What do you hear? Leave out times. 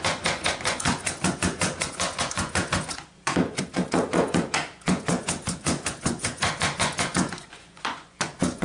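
Chef's knife rapidly mincing raw chicken meat on a plastic cutting board.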